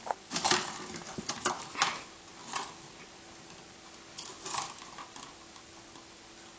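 Plastic ball-track cat toy clattering on a tile floor as a kitten bats the ball and shoves the ring: a run of clicks and rattles in the first two seconds, another about three seconds in, and a last cluster around five seconds in.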